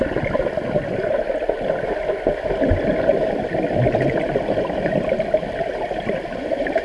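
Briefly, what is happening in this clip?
Raindrops hitting a swimming-pool surface as scattered sharp ticks.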